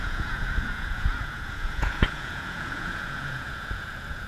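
Outdoor ambience with wind rumbling on the microphone over a steady high hiss, and two sharp knocks about two seconds in.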